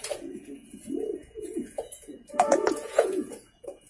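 Reverse Wing (Magpie) Pouter pigeons cooing: a steady run of low, throaty, repeated coos. A few sharp clicks come about two and a half to three seconds in.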